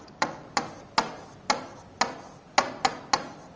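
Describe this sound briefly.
Marker pen tapping and clicking against a whiteboard while writing.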